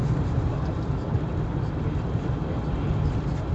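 Car driving on a snowy road, heard from inside the cabin: a steady low rumble of tyre and engine noise.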